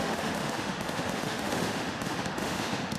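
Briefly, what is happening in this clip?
Category F2 and T1 fireworks firing in quick succession: a dense, steady crackle and hiss of many small pops.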